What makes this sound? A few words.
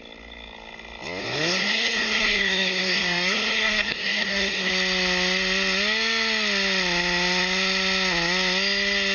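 chainsaw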